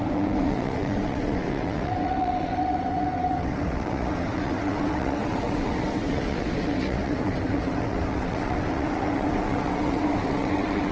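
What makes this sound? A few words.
electric locomotive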